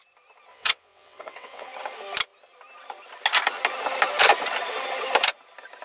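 Pneumatic nail gun firing fasteners through a pine panel into a dresser top. About six sharp snaps come a second or so apart, unevenly spaced.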